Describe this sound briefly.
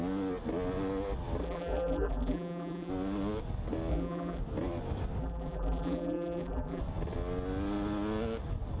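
Two-stroke dirt bike engine ridden along a trail.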